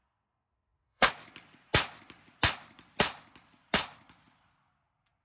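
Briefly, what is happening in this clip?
Semi-automatic AR-15 rifle fire.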